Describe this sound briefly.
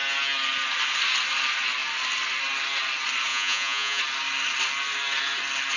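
Braun Series 3 electric shaver running with a steady buzz as it is moved over the stubble on a shaved scalp.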